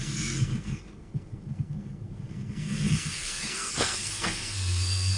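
Small handheld motor tool with a 0.8 mm drill bit running in short spells, drilling small holes in a plastic model kit fuselage; a high whine from the tool's motor, with a couple of light clicks about two thirds of the way in.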